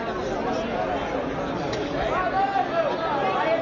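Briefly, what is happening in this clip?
A crowd of protesters talking over one another: a steady babble of many overlapping voices, with no single voice standing out.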